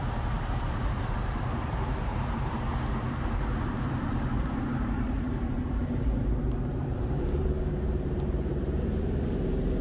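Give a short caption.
Classic muscle cars cruising on a road: a steady low engine drone mixed with tyre and wind noise.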